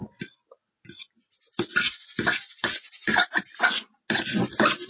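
Metal fork scraping and clinking against a ceramic plate while twirling spaghetti, a quick run of strokes from about two seconds in, with chewing at the start.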